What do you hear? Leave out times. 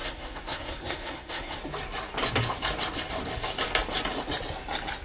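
Foley props worked by hand: many rapid, irregular scraping and rubbing strokes.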